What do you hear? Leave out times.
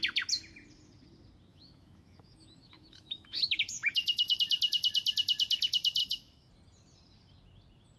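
A small songbird singing.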